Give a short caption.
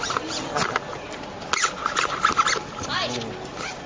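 Chatter of passengers' voices on an open-air deck, with scattered clicks and knocks.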